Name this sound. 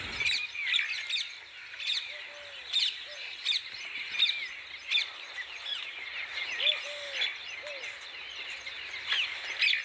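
dog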